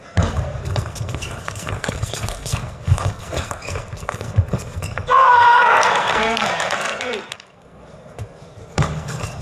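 Plastic table tennis ball clicking sharply and irregularly off the table and bats, a string of quick ticks over the first five seconds and again near the end. A voice rings out for about two seconds midway.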